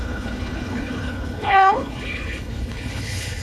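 A domestic tabby cat meows about two seconds in: one short call that rises in pitch, followed by a fainter, shorter one.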